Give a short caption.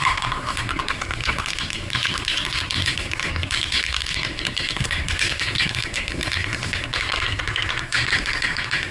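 Typing on an Ozma60, an aluminium top-mount 60% mechanical keyboard. A few lone key clicks come first.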